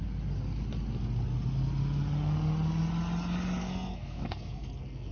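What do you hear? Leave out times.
Cars pulling away and driving past.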